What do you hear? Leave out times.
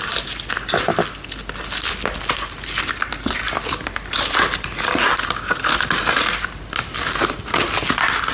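Sticky peach slime being peeled and scraped off the shiny metal inside of an eyeshadow palette and worked by hand, giving a run of small wet clicks and crackles.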